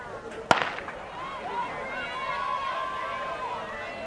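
Starter's pistol fired once, a single sharp crack about a second in that signals the start of a sprint race. Spectators' voices and shouts follow.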